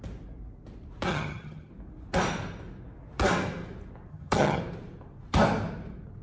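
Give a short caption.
Boxing gloves landing straight right hands on a heavy punching bag.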